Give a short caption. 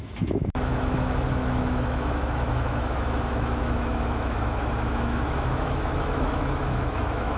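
Heavy diesel engine of earthmoving machinery running steadily, its pitch shifting a few times under changing load.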